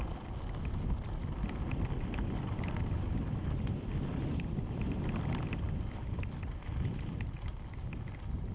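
Wind buffeting a helmet-mounted camera's microphone as a hardtail mountain bike rides fast down dirt singletrack, with many small clicks and rattles from the bike over the rough trail.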